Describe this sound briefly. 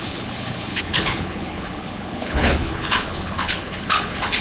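Brush pen strokes on paper: short, faint, scratchy swishes at irregular intervals.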